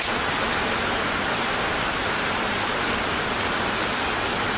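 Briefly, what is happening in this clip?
Steady rain falling.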